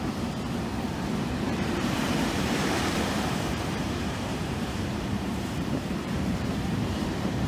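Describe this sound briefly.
Freight train of covered hopper wagons behind an electric locomotive running through at speed: a steady rumble and rattle of wheels on the rails.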